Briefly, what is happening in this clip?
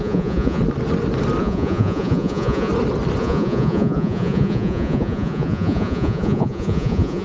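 Wind rushing over the microphone while riding a Begode Master electric unicycle, with the faint whine of its hub motor rising and falling in pitch as speed changes.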